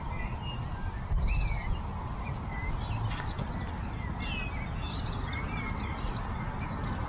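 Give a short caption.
Small birds chirping and singing in short, scattered calls over a steady low rumble.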